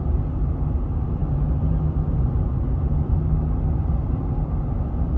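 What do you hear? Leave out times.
Steady road and engine noise of a car driving at highway speed, heard from inside the cabin: an even low rumble with no changes.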